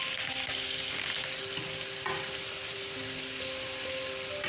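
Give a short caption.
Curried lobster heads frying in hot oil in a non-stick frying pan, with a steady sizzle. A metal spoon stirs through them, clicking and scraping against the pan at irregular moments.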